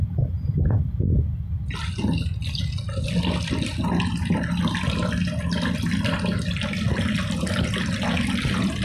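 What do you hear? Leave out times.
Water poured from a steel pot into a plastic bottle and splashing into a steel plate as it jets out of holes in the bottle's side.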